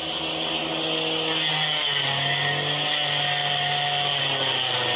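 A small electric power tool running as it cuts into the fibreglass deck mould, with a shop vacuum drawing the dust through its hose. The steady motor sound gets a little louder and its pitch drops slightly about two seconds in, as the tool takes up the load.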